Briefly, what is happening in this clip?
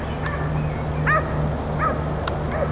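Hunting hounds giving voice on a hare's trail.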